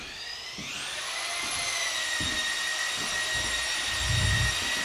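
A high-speed electric motor, from a power tool or vacuum on the renovation site, spinning up over about a second and a half and then running steadily with a high whine, with low thumps underneath.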